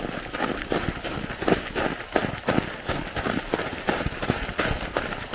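Footsteps crunching on packed snow at a jogging pace: a quick, even rhythm of two to three steps a second.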